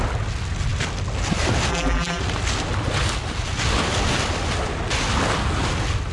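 Black plastic garbage bag crinkling and rustling in bursts as it is gathered up by hand, over steady wind noise on the microphone.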